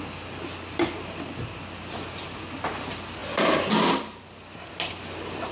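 Kitchen clatter: a few light clicks, then a cutting board knocked down twice in quick succession on the counter, the loudest sounds here, followed by a couple of faint clicks.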